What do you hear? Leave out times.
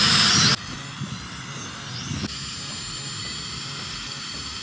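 Toy quadcopter drone's propellers and motors running as it hovers, a steady hissing whine with a high tone.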